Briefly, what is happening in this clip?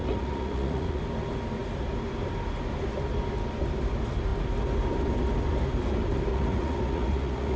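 Semboku Rapid Railway 5000 series electric train (Hitachi GTO-VVVF) running at speed, heard from inside the car: a steady rumble of wheels on rail with a whine held at one pitch.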